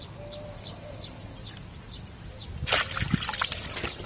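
Pond water splashing as a hooked fish is jerked out on a bamboo pole's line: a sudden splash about three seconds in, followed by scattered small splashes and drips.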